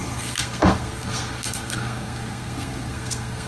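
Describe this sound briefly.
Scattered small plastic clicks and taps as tiny screwdriver bits are handled in a clear plastic bit holder.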